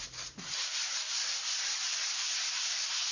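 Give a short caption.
Aerosol spray can of water-based paint hissing as it coats a hardboard game field.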